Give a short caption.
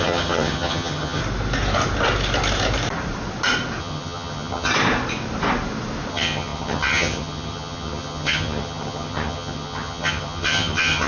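A utensil clinking and scraping in a bowl as pancake batter is mixed.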